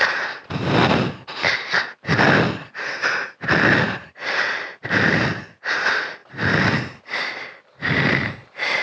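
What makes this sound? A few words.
breathing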